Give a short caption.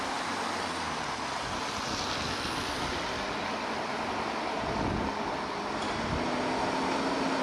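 Steady hiss of traffic on a wet road, with a truck engine revving lightly as the Scania fire engine pulls out.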